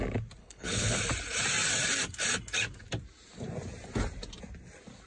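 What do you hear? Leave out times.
Fabric rustling and scraping right against the microphone as a jacket sleeve brushes past.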